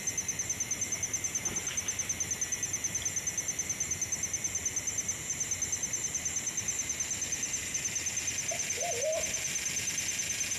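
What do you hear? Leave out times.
Forest pigeons cooing.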